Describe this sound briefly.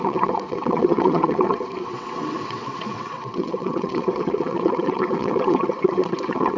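A scuba diver breathing through a regulator underwater.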